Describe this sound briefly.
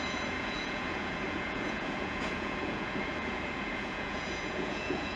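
Hitachi Azuma (Class 800/801) train arriving slowly over curved pointwork.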